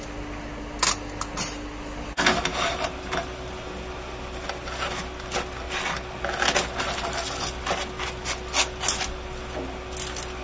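A knife cutting through a toasted-bread sandwich on a plate: a run of irregular crisp crunches and scrapes after a sharp click or two about half a second in.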